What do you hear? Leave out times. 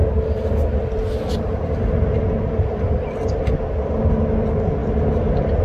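Steady low machine rumble with a droning hum that fades in and out, from the large car ferry moored at its terminal.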